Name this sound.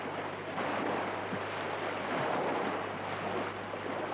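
ocean waves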